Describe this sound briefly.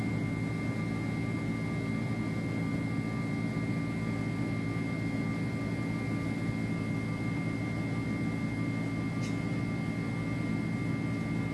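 Cabin noise of a Boeing 767-300ER in flight, heard inside the cabin next to the wing: its GE CF6 turbofan engines and the airflow make a steady low rumble, with two steady whining tones above it.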